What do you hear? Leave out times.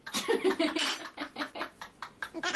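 People laughing hard: quick breathy bursts of laughter.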